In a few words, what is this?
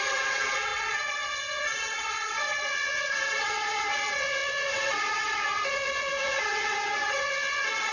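siren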